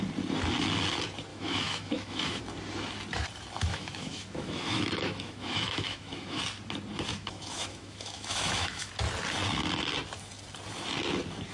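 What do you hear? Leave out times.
A person biting and chewing porous freezer-frost ice: dry, crisp crunches.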